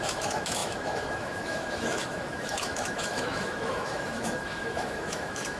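Wooden chess pieces clicking lightly and irregularly against a wooden board and each other as a player straightens them one by one before play, over a faint murmuring hall and a steady thin high tone.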